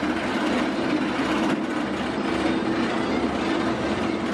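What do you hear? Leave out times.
B&M inverted roller coaster train climbing its chain lift hill: a steady, loud mechanical rattle from the lift chain, with a constant hum.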